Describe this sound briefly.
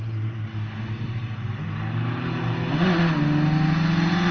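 Peugeot 106 rally car's four-cylinder engine revving hard through a tight cone slalom, its pitch climbing and falling again and again as it accelerates between gates and lifts off.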